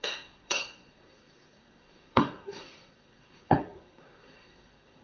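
Beer glasses clinking together twice in a toast, each clink ringing briefly. Then three single knocks, a glass being set down on a table.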